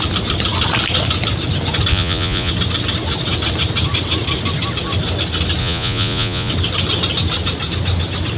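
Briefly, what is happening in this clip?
Insects in the grass making a steady, high-pitched drone.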